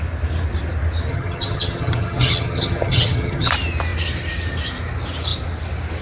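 Small birds chirping: many short, high chirps repeating over a steady low hum. A single sharp click a little past halfway.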